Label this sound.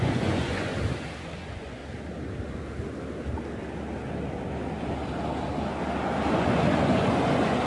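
ocean waves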